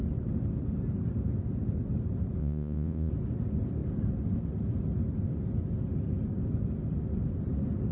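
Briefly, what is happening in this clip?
Cabin noise inside an Airbus A321-200 on the ground: a steady low rumble of the jet engines and airframe, heard through the cabin.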